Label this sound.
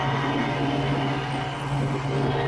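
snowmobile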